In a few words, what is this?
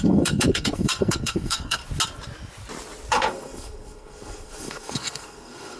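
angle grinder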